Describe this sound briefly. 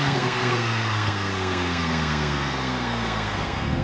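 Mk5 VW Golf GTI's 2.0-litre turbocharged four-cylinder idling and revved over and over, each rev rising and falling. It is heard first through the stock exhaust.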